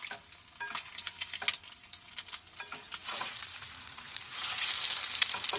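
Leftover taco hamburger sizzling as it is warmed up, with scattered clicks at first. The sizzle grows louder about two and a half seconds in.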